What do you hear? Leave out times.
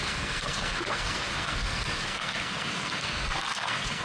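Rustling and swishing of tall grass as people walk through it, with footsteps, over gusty wind noise on the microphone.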